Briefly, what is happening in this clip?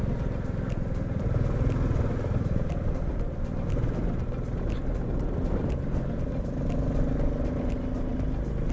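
Motorcycle engine running at a steady cruise, with road and wind noise and irregular light clicks throughout.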